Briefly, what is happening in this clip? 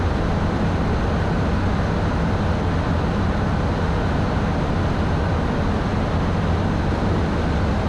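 Steady cockpit noise of a Beechcraft Premier I business jet in flight: a constant rush of airflow over a low, even hum from its twin turbofan engines, as the descent begins.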